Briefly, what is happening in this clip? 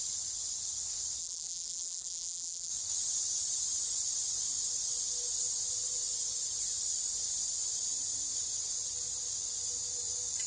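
Cicada chorus shrilling steadily at a high pitch.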